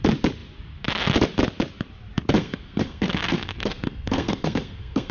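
Fireworks going off: rapid volleys of sharp bangs, several a second in repeated clusters, with crackle between them.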